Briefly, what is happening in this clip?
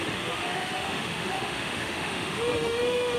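Steady rush of water from a rock waterfall pouring into a koi pond.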